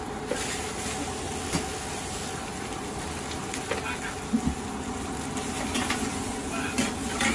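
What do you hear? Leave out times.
Stir-frying in a wok: a metal spatula scraping and clinking against the wok in quick irregular strokes over the sizzle of food in hot oil, with a steady hum underneath.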